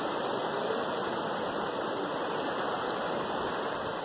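Brown floodwater rushing steadily through gaps in a bamboo-pole barrier, churning into white water.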